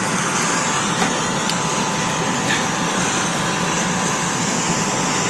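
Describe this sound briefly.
Burger patties and hot dogs sizzling on a grate over hot charcoal.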